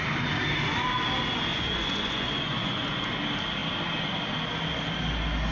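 Steady indoor background noise, an even hum and hiss with no distinct events.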